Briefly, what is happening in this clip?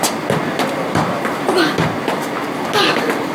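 Football being kicked during keepy-ups: a string of irregular thuds as the ball hits the foot and drops onto paving slabs.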